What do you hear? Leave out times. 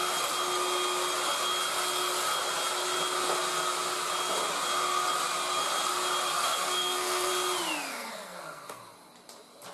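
Tefal Dual Force TY6751 cordless stick vacuum cleaner running steadily with a high whine.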